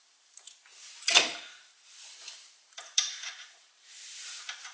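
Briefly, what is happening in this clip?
Metal clinks and scraping as a 2003 Mitsubishi Galant's front brake caliper is worked back into place over new pads and the rotor.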